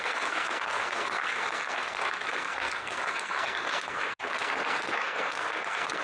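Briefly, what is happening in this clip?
Audience applauding steadily, a dense patter of many hands clapping.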